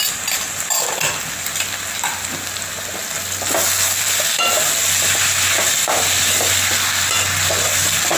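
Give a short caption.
Spatula scraping and knocking against a large metal kadai while stirring shredded vegetables frying in oil, with a sizzle underneath.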